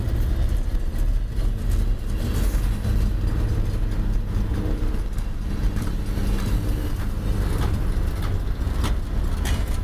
Montreal: Train Tracks in St. Henri - Train Tracks in St. Henri
equipment used: iPod DIY custom Binaural Headphone mounted mics DIY mic amplifiers and Belkin iPod interface
I wanted to capture the train sounds in St. Henri a historic rail hub of Quebec.It is a recoring of a complete train passing, with many different types of car going by so it makes it quite dynamic. Sadly you can hear my camera going off early in the recording, but i thought it was ok anyway...
QC, Canada, 26 January